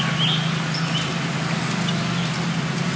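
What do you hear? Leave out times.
A horse cantering on a sand arena.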